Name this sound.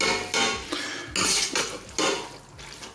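pot stirring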